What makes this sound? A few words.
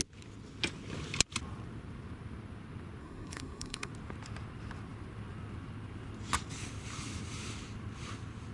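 air rifle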